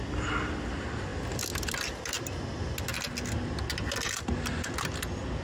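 Socket ratchet clicking in several short runs, with small metal clinks from the socket and extension, as the new spark plugs are tightened down.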